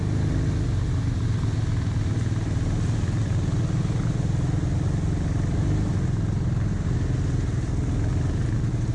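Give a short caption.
Kawasaki Brute Force 750 ATV's V-twin engine running steadily at part throttle, its pitch rising and falling a little as the throttle is worked.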